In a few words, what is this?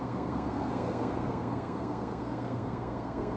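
traffic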